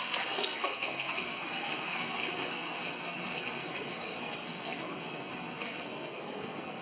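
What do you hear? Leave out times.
TOTO CS230BM toilet flushing.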